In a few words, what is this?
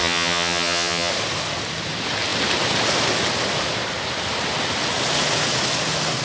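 waves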